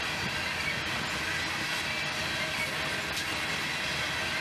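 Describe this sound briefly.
Freight train of hopper cars rolling past: steady wheel-on-rail rumble and clatter, with a thin steady high-pitched whine from the wheels.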